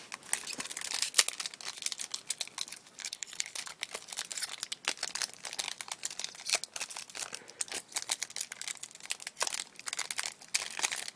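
Foil Yu-Gi-Oh booster pack wrapper being torn open and crinkled by hand: a dense, irregular run of sharp crackles.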